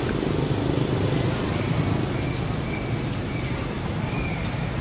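Steady low outdoor rumble, like distant traffic, with a few faint short high tones in the middle.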